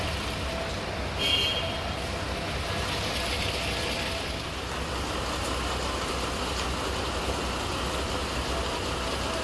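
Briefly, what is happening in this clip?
Steady rumble of bus engines and road traffic.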